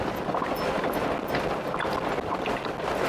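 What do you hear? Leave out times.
A 4x4 driving over a rough, rocky backcountry dirt road: a steady noise of tyres on stones and gravel with frequent irregular knocks and clicks.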